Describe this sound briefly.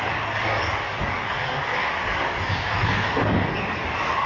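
Indoor RC race-track ambience: electric 1/10-scale 4WD buggies running on carpet, a steady mix of motor and tyre noise, with a few short thumps.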